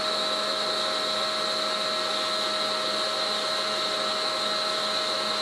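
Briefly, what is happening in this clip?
BP50 hydraulic winch running on a test stand, driven by its hydraulic power unit: a steady mechanical hum with a high, constant whine that does not change.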